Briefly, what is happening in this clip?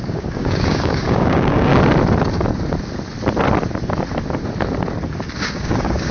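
Wind rushing over a phone's microphone on a moving skier, mixed with the hiss and scrape of skis on packed snow.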